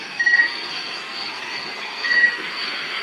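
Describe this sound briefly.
Night-time outdoor chorus: a steady high-pitched insect trill.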